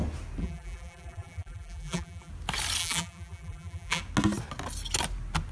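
Handling a 4x5-inch large-format camera and its sheet-film holder: a short sliding scrape about two and a half seconds in, then a quick cluster of sharp clicks and knocks. A low hum runs underneath.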